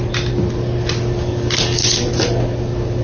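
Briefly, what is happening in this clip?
Diamond-painting drill pen picking up resin drills and pressing them onto the canvas.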